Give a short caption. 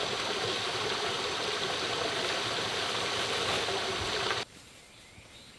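Steady rush of running water.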